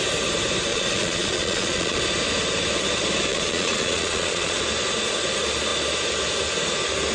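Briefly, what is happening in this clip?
Electric hand mixer running steadily, its beaters whisking eggs and sugar in a stainless steel bowl.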